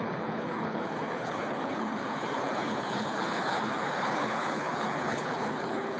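Steady, dense background din with a few faint steady tones in it, unbroken and even in level throughout.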